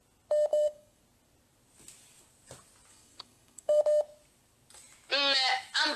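Telephone tone beeping twice, about three seconds apart, each beep a quick double pulse at a steady pitch. It sounds like a call-waiting signal for another incoming call.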